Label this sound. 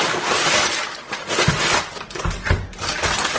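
bag rustling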